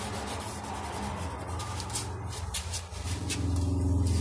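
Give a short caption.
Pastel stick and fingertips scratching and rubbing on drawing paper in many short strokes, blending the colour.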